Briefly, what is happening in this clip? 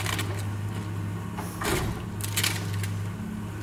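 Tracked excavator's diesel engine running steadily under load while it tears into a wooden barn, with repeated sharp cracks and crashes of breaking timber at irregular moments.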